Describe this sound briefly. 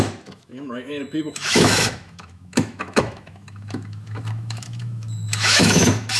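Cordless DeWalt drill driving long screws through a 2x4 support into the wall, in repeated bursts of motor whine.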